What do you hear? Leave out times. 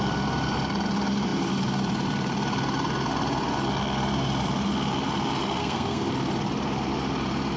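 Two Eurocopter AS350 B3 helicopters running on the ground with main rotors turning, a loud steady turbine and rotor sound as they ready for takeoff.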